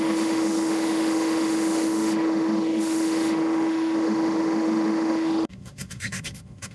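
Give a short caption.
Sandblasting a long metal part of an antique plow plane in a blast cabinet.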